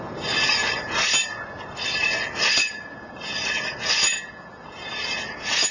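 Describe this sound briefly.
Scrap steel tubing slid over a steel fence post and worked up and down against it to tap the compression collar into place.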